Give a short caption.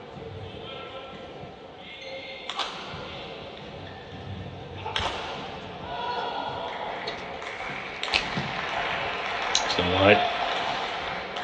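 Badminton rally.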